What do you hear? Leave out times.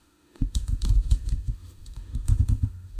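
Typing on a computer keyboard: quick runs of keystrokes.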